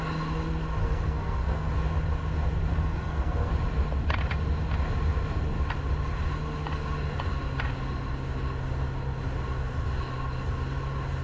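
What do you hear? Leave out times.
Boat engine running at speed with water rushing along the hull.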